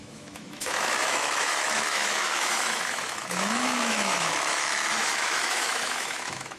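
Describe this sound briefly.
Electric carving knife running, its motor-driven blades slicing through a roast.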